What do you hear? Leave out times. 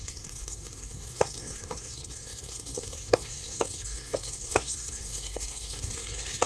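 Ghee sizzling as it heats in a metal karahi over a wood fire, with a steady high hiss.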